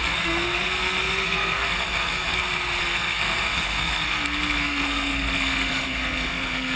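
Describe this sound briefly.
Sport motorcycle engine under way, with wind rushing over the microphone.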